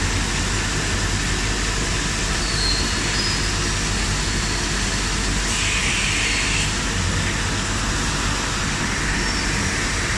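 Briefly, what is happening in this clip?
1995 PORTA TRO-08-N10 rotary transfer machine running under power.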